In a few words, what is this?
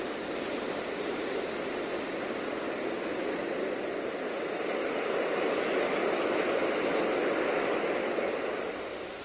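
rushing noise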